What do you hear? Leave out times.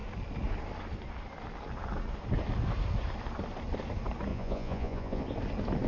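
Mountain bike riding noise.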